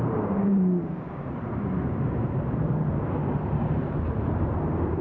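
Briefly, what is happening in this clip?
Sports car engines accelerating past one after another, each note rising through the gears and falling away as the car passes; the first is the Spyker C8 Aileron's Audi V8 pulling away.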